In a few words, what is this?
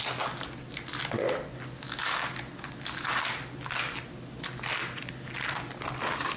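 food wrapper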